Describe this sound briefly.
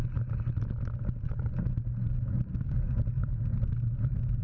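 Mountain bike riding over a dirt forest trail, heard through a GoPro Hero3 Black camera riding along with it: a steady low rumble of tyres and wind noise, with many small clicks and rattles from bumps.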